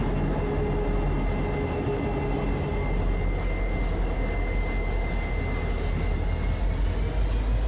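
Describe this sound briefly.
Norfolk Southern SD40E helper locomotives passing as a light-engine consist, their diesel engines running with a steady rumble.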